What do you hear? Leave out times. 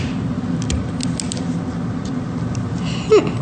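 Fingers and nails picking and scratching at the plastic wrap and seal of an L.O.L. Surprise ball, giving scattered sharp clicks and crinkles over a steady low hum.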